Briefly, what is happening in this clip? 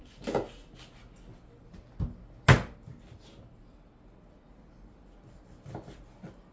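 Knife chopping raw chicken on a cutting board: irregular sharp chops and knocks, some in quick groups, with pauses between.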